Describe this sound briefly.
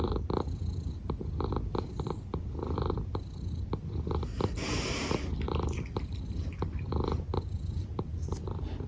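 Tabby cat purring steadily in close-up, the purr swelling and easing in a slow rhythm.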